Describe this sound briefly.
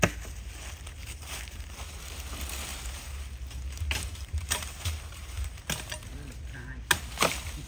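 Dry wood being chopped and handled with a knife: about seven sharp wooden knocks and snaps at uneven intervals, over a faint crackle of leaf litter and twigs.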